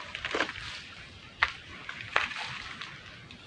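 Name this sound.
footsteps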